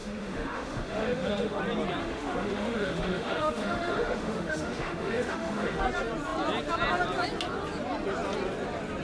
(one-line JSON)
{"title": "Istanbul spice market soundwalk", "description": "recording of the dealers at the spice market, early evening in November.", "latitude": "41.02", "longitude": "28.97", "altitude": "10", "timezone": "Europe/Tallinn"}